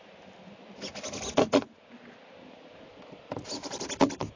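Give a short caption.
Cordless drill driving exterior screws into OSB roof sheathing.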